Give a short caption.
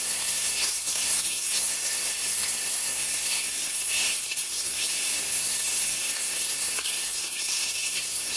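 Benchtop electric jointer running with a steady high whine as its cutterhead planes pine 2x4 boards in repeated passes.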